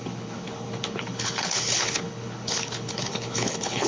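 A sheet of origami paper rustling and crinkling as hands handle and press it flat, in short crisp rustles, the loudest cluster about one and a half seconds in.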